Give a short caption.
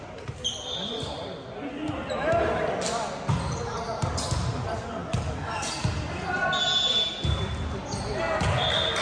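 Indoor volleyball play in a hall: a ball thudding on hands and floor at irregular intervals, with players' calls and shouts echoing around.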